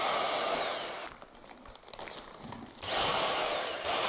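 Leman electric paddle mixer running in a plastic bucket, churning PR4 joint compound powder and water; its whine rises and falls a few times. It stops for about a second and a half, then starts again.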